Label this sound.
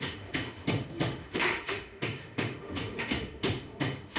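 stirring pot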